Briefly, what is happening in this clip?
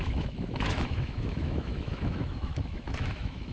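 Wind buffeting the microphone on a mountain bike descending fast, over the rolling rumble of tyres on a dirt and gravel trail, with scattered clicks and rattles from the bike over rough ground.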